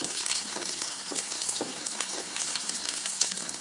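Malpua batter deep-frying in hot ghee: a steady sizzle full of small crackling pops. Hot ghee is spooned over it in repeated strokes, about two a second, through the first half.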